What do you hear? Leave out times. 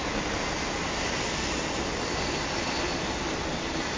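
Intercity through train of 25T passenger coaches, hauled by an SS8 electric locomotive, running through the station at speed.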